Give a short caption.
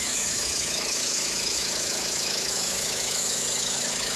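Wood-Mizer LT-15 bandsaw mill running steadily on its 15 hp Kohler Pro-15 petrol engine while its band blade cuts through a large pine log, with a steady high hiss over the engine note.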